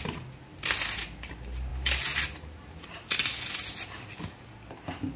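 A raw onion being broken apart by hand, its layers snapping and tearing in about four short crisp bursts as the pieces drop into a chopper bowl.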